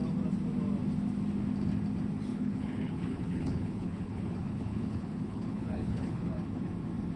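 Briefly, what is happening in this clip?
Steady engine drone and road noise heard inside the cabin of a moving vehicle, with a small knock late on.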